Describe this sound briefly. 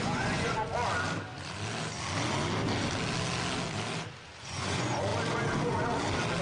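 Demolition derby car engines running and revving, their pitch rising and falling several times as the jammed-together cars push against each other. The sound drops out briefly a few times.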